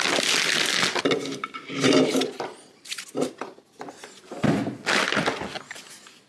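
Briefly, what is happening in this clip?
Plastic bag around a guitar effects pedal crinkling and rustling as the pedal is handled and unwrapped.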